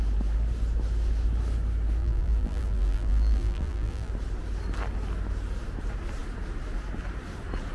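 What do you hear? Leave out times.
Road traffic along a downtown street: cars passing with tyre and engine noise, over a low wind rumble on the microphone.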